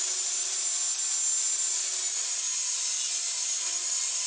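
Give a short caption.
Benchtop table saw running continuously while ripping a thin strip off the edge of pallet-wood boards, one board after another, with a steady high whine from the blade.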